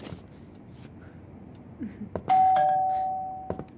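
Two-tone ding-dong doorbell chime: a higher note and then a lower one, ringing on for about a second before stopping. A few faint clicks come before it.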